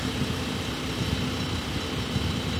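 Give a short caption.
A crane's engine running steadily with a low rumble and a constant hum while it holds a steel rafter in its slings.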